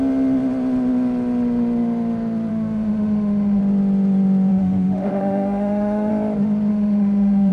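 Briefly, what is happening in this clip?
Kawasaki Ninja ZX-4RR's 399 cc inline-four through an SC Project exhaust.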